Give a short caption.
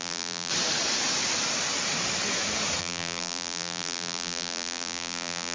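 Water rushing steadily over rocks and a stone check-dam weir.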